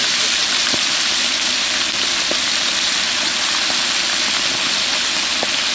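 Goat legs deep-frying in a large kadai of hot, heavily foaming oil: a steady, vigorous sizzle with a few scattered crackles and pops.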